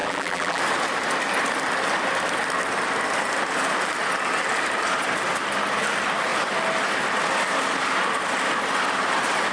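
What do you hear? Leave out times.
Steady din of diesel locomotives and passenger trains standing under a covered station trainshed, with faint steady hums running through it.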